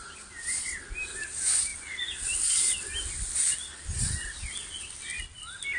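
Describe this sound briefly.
Small birds chirping in short, quick calls.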